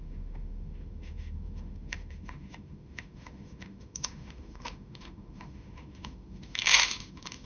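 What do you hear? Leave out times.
Hands handling and turning plastic-wrapped Cup Noodle cups: scattered soft crinkles, taps and scrapes of the film wrap.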